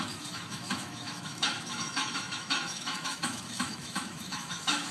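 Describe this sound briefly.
Irregular metallic clinking and jingling over a steady low background noise.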